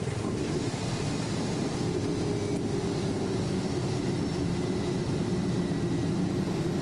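Quest Kodiak 100's Pratt & Whitney PT6A turboprop engine and propeller running steadily, heard from inside the cockpit during the landing roll.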